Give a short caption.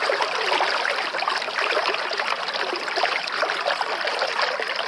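Small stream cascading over rocks in a little waterfall: a steady splashing and trickling rush of water.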